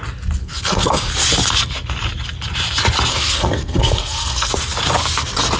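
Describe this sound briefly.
Sheets of scrapbook paper rustling and sliding against each other as they are handled and flipped, with a few sharper crackles.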